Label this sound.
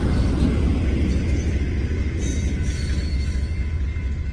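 train horn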